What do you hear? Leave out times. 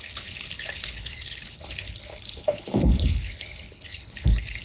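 Fish pieces going into hot mustard oil in a pan.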